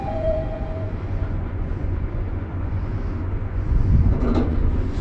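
Lift car running with a steady low rumble, with a two-note descending chime at the start that signals arrival at a floor. A brief clatter comes near the end.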